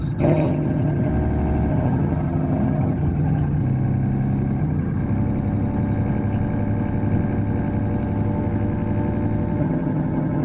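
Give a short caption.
Mercedes-Benz Citaro city bus with its OM906hLA six-cylinder diesel and ZF automatic gearbox, heard from on board while running.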